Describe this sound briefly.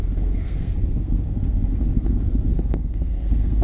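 2006 Toyota Tundra pickup driving slowly, heard from inside the cab: a steady low engine and road rumble.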